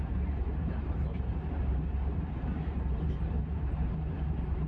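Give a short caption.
Volvo coach's diesel engine running with a steady low drone as the bus cruises along the highway, heard from inside the cabin.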